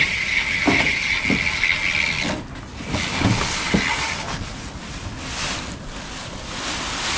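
Plastic roofing membrane rustling and crackling as it is unrolled over roof trusses, with a few light knocks and wind on the microphone. A steady high tone runs through the first couple of seconds and fades out.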